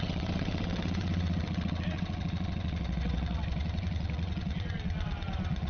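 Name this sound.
motorcycle engine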